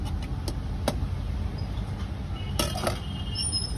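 Steady low rumble of road traffic, with a few sharp clicks and clinks about half a second in and again around two and a half seconds in.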